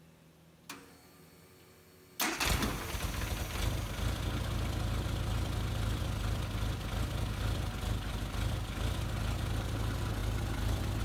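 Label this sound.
car engine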